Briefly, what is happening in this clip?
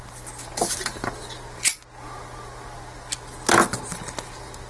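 Small handling noises at a fly-tying bench: a few sharp clicks and knocks.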